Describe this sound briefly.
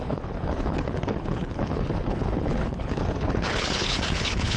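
Heavy wind buffeting on the microphone of a vehicle-mounted camera at highway speed, a steady low rumble with engine and road noise underneath.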